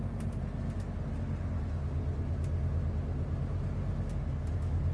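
Scania N230UD double-decker bus under way, heard from the upper deck: the five-cylinder diesel engine's steady low drone over road noise, swelling a little in the middle and easing near the end, with a few light clicks.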